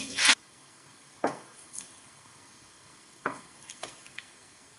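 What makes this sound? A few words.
knife chopping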